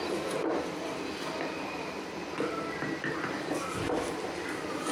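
A spoon scooping salt out of a glass jar: a few scattered light taps and scrapes against the glass, the sharpest one under a second in.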